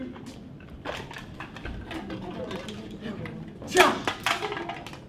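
Clinks, clicks and clatter of hard props, knives and cans, being handled and rummaged from a cloth sack, with a brief loud burst of voice about three and a half seconds in.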